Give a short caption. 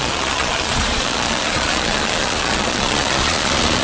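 Small birds chirping in quick, repeated short calls.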